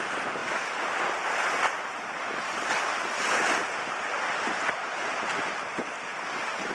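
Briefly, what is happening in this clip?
Hydrofoil pulling away.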